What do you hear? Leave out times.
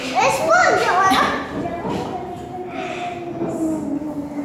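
Young children's voices.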